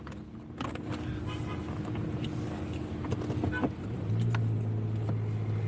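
Car running, heard from inside the cabin: a steady hum with a click about half a second in, then a stronger, steady low drone from about four seconds in.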